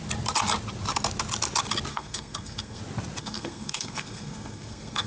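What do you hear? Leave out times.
Snap-off utility knife blade cutting into a bar of soap. The soap gives off crisp, irregular clicks and crunches as flakes and chunks break away under the blade.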